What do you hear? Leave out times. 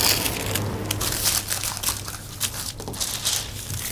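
Scissors cutting through thin tissue paper.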